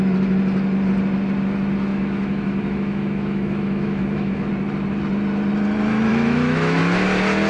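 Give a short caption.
1976 Chevy IMSA Monza race car's engine heard from inside the cockpit.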